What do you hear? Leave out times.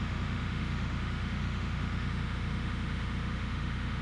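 Tractor diesel engine running steadily while pulling a stubble plough through the field.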